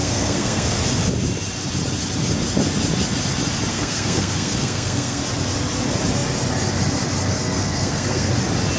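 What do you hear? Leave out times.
Walkera V120D02S micro RC helicopter's electric motor and rotor whine running steadily in flight.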